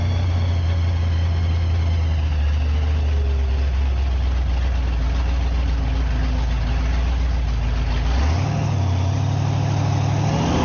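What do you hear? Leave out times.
Supercharged big-block Mopar V8 of a mid-engine 1952 Plymouth drag car, heard from inside the cabin while driving. It holds a steady low note.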